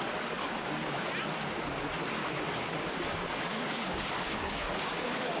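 Fast-flowing water rushing steadily through a narrow stone-walled channel, with splashing about three and a half to four and a half seconds in as a wading man pulls a net up out of the current.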